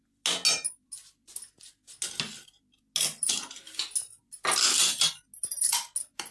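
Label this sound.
utensils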